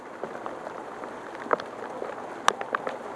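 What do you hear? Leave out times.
Heavy rain falling steadily, with scattered sharp taps at irregular intervals.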